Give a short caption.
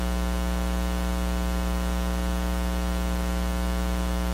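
Steady electrical mains hum with a buzz of many overtones and a layer of static hiss, unchanging throughout: the noise of an audio line that recorded no actual sound.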